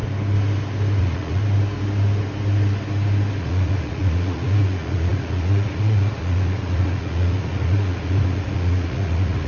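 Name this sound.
machine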